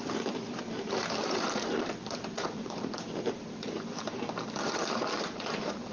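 Crinkling of a small plastic bag of Flamin' Hot Cheetos being handled, in two faint bursts, about a second in and again about five seconds in.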